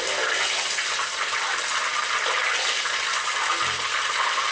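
Pieces of flathead fish frying in hot olive oil in a wok, a steady sizzle with splashing of the oil caused by the water in the fish, as the pieces are moved about with a spoon.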